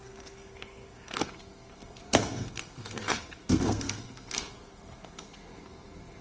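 Several sharp knocks and clicks of hard objects being handled, the loudest about two seconds in.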